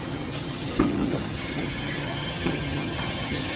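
Diner room noise: a steady low rumble with a brief murmur of voices about half a second in.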